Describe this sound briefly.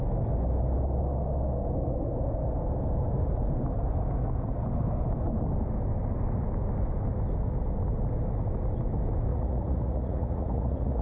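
Car driving.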